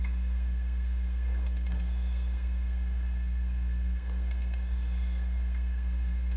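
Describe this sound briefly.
Computer mouse clicking a handful of times, some clicks in quick pairs, over a steady low electrical hum.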